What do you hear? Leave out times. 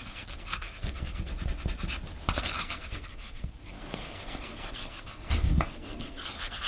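Unison soft pastel stick scratching and rubbing across the painted surface in short, irregular strokes.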